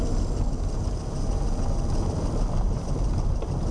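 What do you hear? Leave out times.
Car driving, heard from inside the cabin.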